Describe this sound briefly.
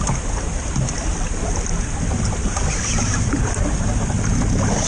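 Steady wind rumble on the microphone and river water lapping against a small boat's hull, with scattered faint clicks.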